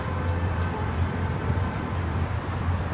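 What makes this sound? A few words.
hockey stick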